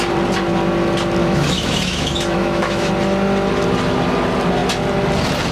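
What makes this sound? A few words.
race car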